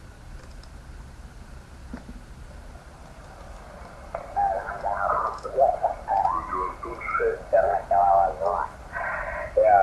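Receiver speaker hissing with band static. About four seconds in, a ham radio operator's voice comes through as the receiver is tuned onto a 20-metre-band phone signal. The voice sounds thin and narrow, cut off above the middle range.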